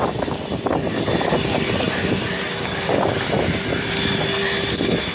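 Small aircraft's engines running on the ground, a steady loud drone with a constant high whine.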